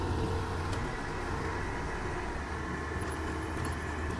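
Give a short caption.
Kubota DC-105X crawler combine harvester's diesel engine running steadily, a low drone.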